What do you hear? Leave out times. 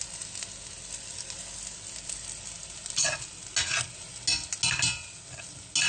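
Whole chicken browning in hot oil in a stainless steel pot, sizzling steadily.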